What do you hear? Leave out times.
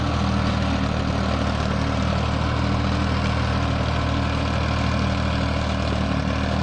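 Ford 3600 tractor's diesel engine running steadily under load as it pulls a plough through sandy soil.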